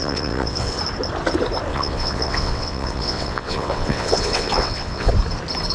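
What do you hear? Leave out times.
Sea water washing and splashing against breakwater rocks, with wind rumbling on the microphone. A thin high-pitched whine comes and goes, and there are a few small clicks.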